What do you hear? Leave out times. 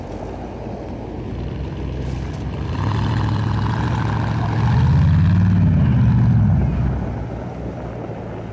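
Engines of a farm tractor and the pickup it is towing through deep snow on a tow strap, growing louder as the vehicles pull past.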